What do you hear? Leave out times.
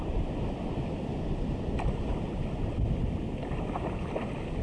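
Wind buffeting the microphone, with small waves washing in the shallows.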